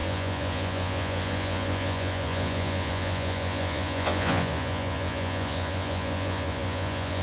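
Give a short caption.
KiHa 40-series diesel railcar idling at the platform, its engine a steady low hum.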